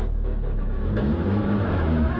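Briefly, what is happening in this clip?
Nissan Silvia S15 drift car's engine heard from inside the cabin, running steadily at low revs.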